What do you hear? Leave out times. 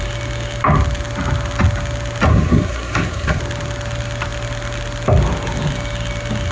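Lie-Nielsen 60-1/2 rabbeting block plane shaving a chamfer on a wedged tenon end: a few short bursts of scraping strokes, with sharp clicks and knocks of the plane against the wood between them.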